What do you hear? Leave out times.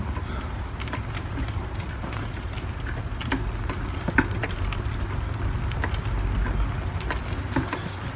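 Low, steady rumble of a three-wheeled bicycle rolling along a paved path, wind on the microphone and tyre noise, with scattered light clicks and rattles.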